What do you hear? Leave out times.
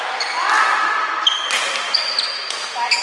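Badminton rally in a hall.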